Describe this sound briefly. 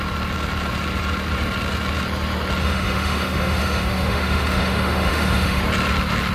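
Motorcycle running steadily along the road.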